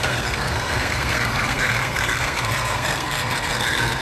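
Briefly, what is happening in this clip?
A battery-powered TrackMaster Duck toy engine running with Oliver's coaches in tow: a steady motor-and-gearbox whir with the wheels rattling over plastic track.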